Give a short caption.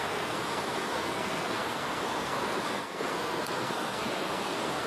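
Rushing water of shallow stream rapids tumbling over boulders, a steady loud rush.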